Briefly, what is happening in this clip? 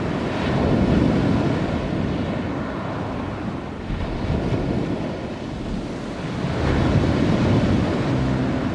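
Wind and sea surf.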